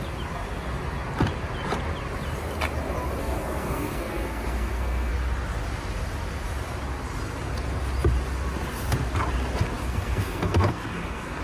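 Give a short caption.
Tailgate and boot of a Volkswagen T-Cross being opened and handled: a few sharp clicks and knocks of the latch and boot floor panel.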